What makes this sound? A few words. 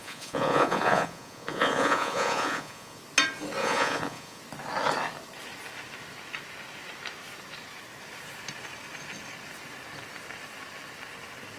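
spoon and bowl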